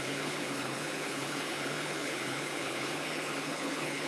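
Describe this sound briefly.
Heat gun blowing steadily, its fan motor giving a low wavering hum, while shrinking heat-shrink sleeves onto wire connectors.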